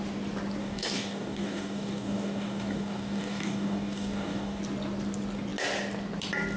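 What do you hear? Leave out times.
Close-up eating sounds: wet lip smacks, sucking and chewing on a piece of chicken curry, with fingers working rice against a steel plate.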